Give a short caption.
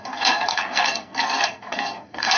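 A wooden spatula stirring and scraping whole dried turmeric roots around a nonstick pan as they roast in a little oil, the hard roots clattering and knocking against the metal.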